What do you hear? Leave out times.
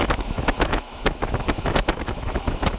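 Wind from a moving train blowing hard on a camera microphone held at the carriage window, loud, with frequent sharp crackles.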